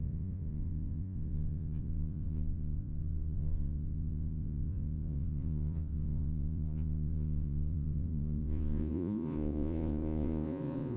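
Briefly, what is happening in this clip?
Toyota GR Yaris's turbocharged 1.6-litre three-cylinder, fitted with an aftermarket exhaust, heard from inside the cabin.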